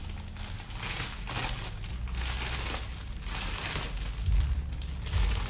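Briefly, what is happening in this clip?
Clear plastic packaging bag crinkling and rustling as hands rummage in it and work it open.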